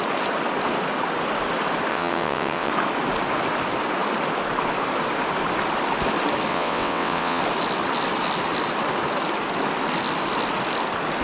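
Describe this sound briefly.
Steady rushing of a river flowing over a rocky riffle.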